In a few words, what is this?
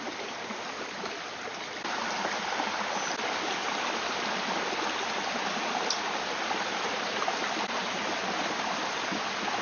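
river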